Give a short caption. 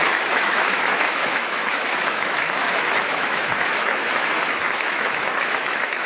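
A large crowd applauding in a gymnasium.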